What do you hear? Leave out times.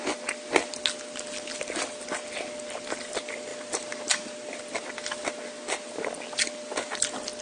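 Close-miked eating: chewing and crunching of food with many small wet mouth clicks.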